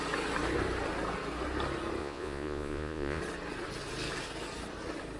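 Motorcycle engine running steadily at low revs as the bike rides through a shallow water crossing, over a steady rushing noise.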